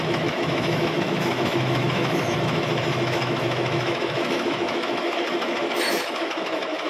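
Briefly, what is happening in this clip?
Metal lathe running, its chuck spinning a small metal part against the cutting tool: a steady mechanical drone with a constant hum.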